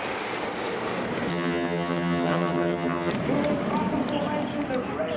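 Steady jet noise from the Red Arrows' BAE Hawk trainers during their display, with voices talking underneath from about halfway through.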